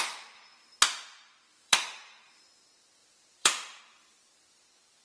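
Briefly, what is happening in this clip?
Hammer banging on a computer circuit board on a tile floor: six sharp blows at uneven intervals, each ringing out briefly, as a bent pin is hammered down.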